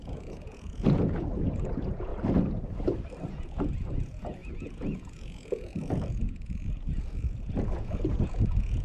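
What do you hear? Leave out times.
Wind buffeting the microphone and small waves lapping against the hull of a small boat, an uneven rushing that surges and fades.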